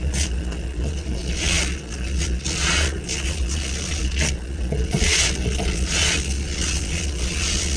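Hands rolling and pressing soft sourdough dough into a log on a floured countertop: irregular soft squishing and rubbing scrapes of dough and skin against the counter.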